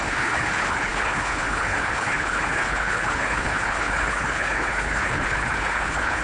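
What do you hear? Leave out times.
Heavy rain drumming steadily on a corrugated metal roof, an even hiss throughout.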